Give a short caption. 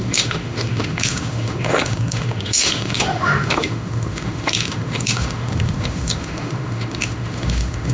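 Close-miked eating of rice and curry by hand: wet chewing, lip smacks and mouth clicks, irregular and unbroken, with a few louder smacks, over a faint steady low hum.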